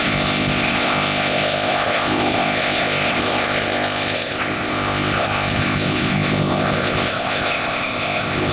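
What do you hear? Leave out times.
MD 600N helicopter running steadily: the high, steady whine of its Allison 250 turboshaft engine over the rotor's noise.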